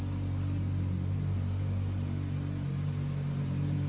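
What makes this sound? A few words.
car engine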